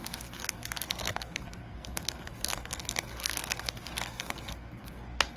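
Clear plastic zip bag crinkling and rustling as it is handled, with a sharper click near the end.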